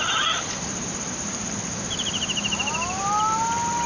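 Steady high-pitched insect drone in the background, with a short rapid trill of ticks about two seconds in and a rising whistled call near the end.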